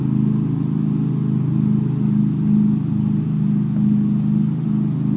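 Riding lawn mower engine running steadily under way, a low hum with a slight regular pulsing about twice a second.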